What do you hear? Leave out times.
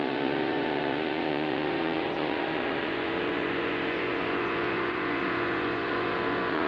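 Open-class pulling tractor's engine running at high revs under full load.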